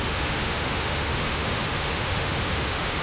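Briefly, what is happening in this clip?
Waterfall: a steady rush of falling water.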